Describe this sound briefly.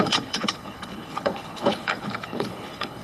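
Rhino-Rack roof rack leg and plastic foot pad being handled and pushed together by hand: a run of irregular clicks and knocks.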